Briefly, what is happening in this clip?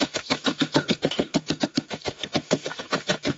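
Hand-held wire masher pounding soft fruit pulp in a large aluminium pot.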